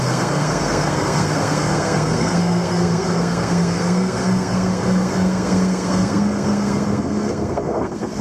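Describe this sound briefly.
Jet ski engine running under way, its pitch climbing steadily as it picks up speed, with wind buffeting the microphone and water rushing past the hull.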